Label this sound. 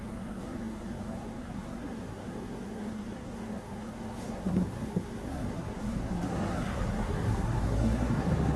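car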